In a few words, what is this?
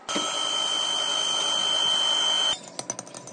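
stand mixer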